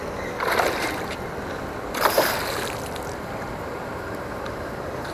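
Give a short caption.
Hooked fish splashing at the surface of the pond as it is fought on a bent rod.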